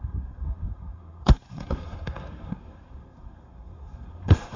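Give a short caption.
Homemade aerial firework shell.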